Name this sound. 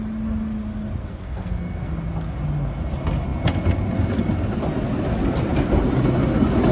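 electric train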